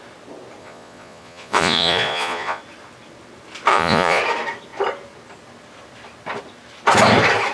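Stihl TS400 cut-off saw's two-stroke engine being pull-started on choke: three hard yanks of the recoil starter, each a second or so and fading out, without the engine catching.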